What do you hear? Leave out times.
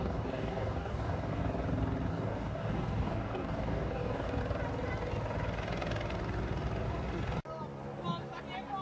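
Helicopter rotor and engine noise, loud and steady, with voices under it.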